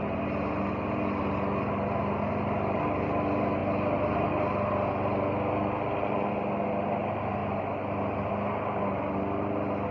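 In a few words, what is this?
lawn mower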